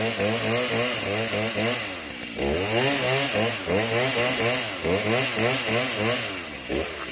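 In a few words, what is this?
chainsaw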